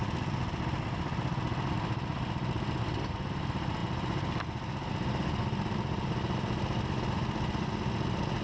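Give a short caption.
Go-kart engines running hard during a race, heard from on board a kart.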